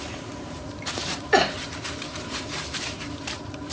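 Soft rustling of tissue paper and packing material as things are lifted out of a cardboard box, with one short sharp tap about one and a half seconds in. Louder crinkling of the packing, likely the bubble wrap, starts near the end.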